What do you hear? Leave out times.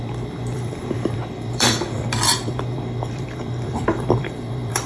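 Spoon and dishes clinking during a meal: scattered sharp clinks.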